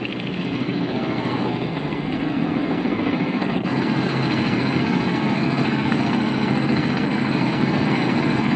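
Construction din under a house's foundations: a dense, steady, rattling machine noise that grows gradually louder.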